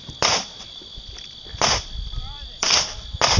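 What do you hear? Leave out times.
Handgun shots fired in irregular strings of sharp cracks, some in quick pairs, through the whole stretch.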